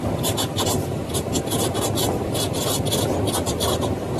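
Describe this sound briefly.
A felt-tip marker writing on a tabletop dry-erase easel pad, faint and scratchy. The strokes are irregular, with short pauses between words.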